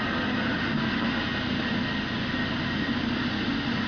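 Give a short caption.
Steady, even background noise with no distinct events.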